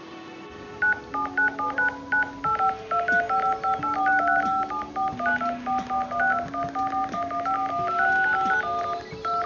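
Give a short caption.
iPhone 13 Pro Max dial-pad keypad tones.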